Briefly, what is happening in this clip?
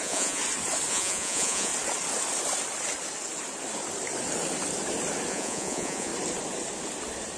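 Ocean surf breaking on a beach, a steady rushing noise that swells louder and eases off in slow waves.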